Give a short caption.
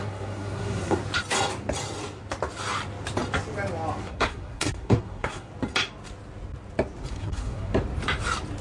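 A heavy Chinese cleaver chopping a roast goose on a round wooden chopping block: a run of sharp, irregular chops and knocks, some with a short metallic ring.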